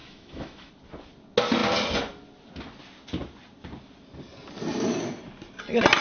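Kitchen handling noises: a series of separate knocks and clatters with short scraping rustles in between, and a sharper clatter near the end, as utensils and kitchenware are moved about on the counter.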